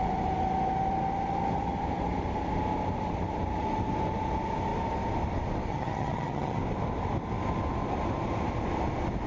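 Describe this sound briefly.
Sodi kart's engine running at racing speed, heard from the driver's seat.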